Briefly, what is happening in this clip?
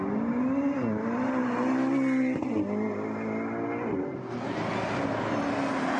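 Several performance cars revving and accelerating away one after another, their engine notes climbing and dropping in pitch again and again, often overlapping.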